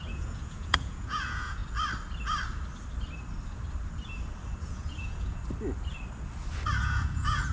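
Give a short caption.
Crow cawing in two runs of three caws each.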